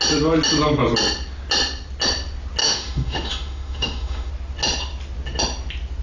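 Spoons clinking against bowls during a meal: a string of sharp, irregular clinks, several in the first three seconds, then two more near the end.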